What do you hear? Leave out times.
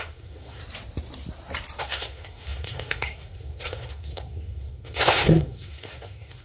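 Small dog eating scraps of a fried chicken sandwich off a sheet of wax paper.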